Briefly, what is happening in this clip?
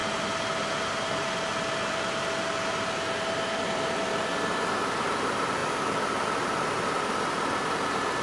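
Helicopter cabin noise in flight: a steady rush of rotor and engine noise with a few steady whining tones that shift slightly in pitch a couple of times.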